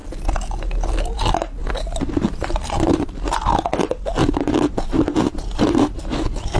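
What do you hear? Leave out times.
Hard ice being bitten and chewed close to the microphone.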